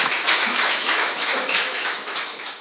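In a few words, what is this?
applause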